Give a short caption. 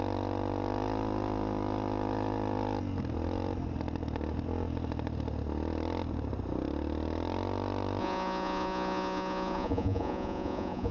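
ATC three-wheeler engine running under way, its pitch climbing and dropping again and again as the rider gets on and off the throttle. Short clatters mix in as the machine rides over rough snow.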